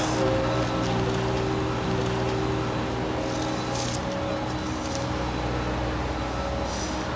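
ASV Posi-Track compact track loader's engine idling steadily.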